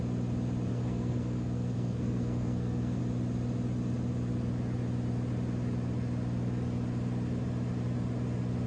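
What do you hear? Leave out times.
Beechcraft Bonanza V35B's six-cylinder Continental engine and propeller heard from inside the cabin in steady cruise: a loud, unchanging drone.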